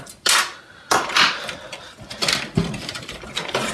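Sharp clicks and knocks of metal parts as a hard drive is unscrewed, unplugged and pulled from a desktop PC case's drive bay. The two loudest come about half a second in and near one and a half seconds in, with lighter taps after.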